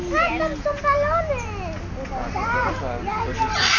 ZOO, Chorzów, Poland - (820 BI) Parrots
Binaural recording of parrots in Chorzów ZOO.
Recorded with DPA 4560 on Sound Devices MixPre6 II.
Górnośląsko-Zagłębiowska Metropolia, województwo śląskie, Polska, 26 June, 14:48